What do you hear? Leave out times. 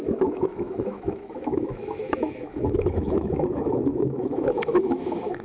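Underwater sound of a scuba diver's breathing.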